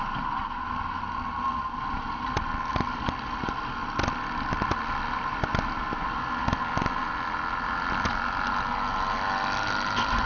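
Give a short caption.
Racing buggy engine heard from on board, running hard at a steady pitch over a dirt track. Sharp knocks and clatters from the bumps come through here and there.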